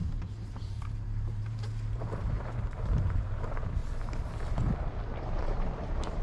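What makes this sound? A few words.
pickup truck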